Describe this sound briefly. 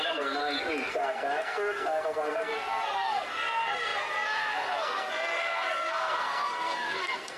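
Football crowd shouting and cheering, many voices overlapping throughout.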